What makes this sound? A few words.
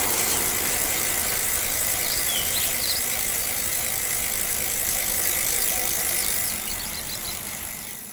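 road ambience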